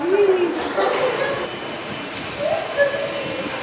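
Indistinct voices of people talking in short phrases, over steady background noise.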